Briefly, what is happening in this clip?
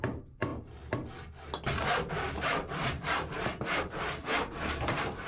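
Handsaw cutting wood in back-and-forth strokes. The first few strokes are slow and uneven.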